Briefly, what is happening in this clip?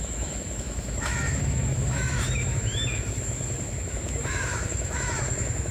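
Crows cawing repeatedly, about six short harsh caws spread across the stretch, with a thin steady high-pitched tone underneath throughout.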